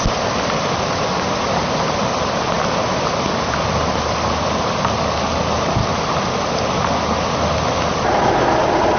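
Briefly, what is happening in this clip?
Floodwater rushing steadily across a paved road.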